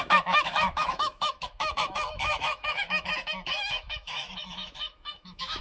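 Several domestic geese honking in quick, repeated calls, several a second, loudest at first and growing fainter, with a brief lull near the end before they pick up again.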